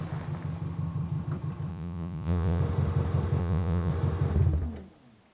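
VW Vanagon Syncro van's engine running steadily at low speed, then switched off about five seconds in, its note sliding down as it winds to a stop.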